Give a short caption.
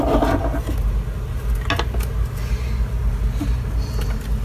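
Handling noise: small plastic toy figurines being moved and set down on a fabric-covered surface, with scattered light clicks and rubbing over a steady low hum.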